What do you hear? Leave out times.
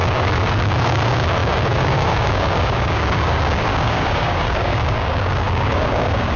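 F-35A's single Pratt & Whitney F135 jet engine in afterburner during takeoff, running at full power as the jet lifts off and climbs away. It is a loud, deep, steady rumble.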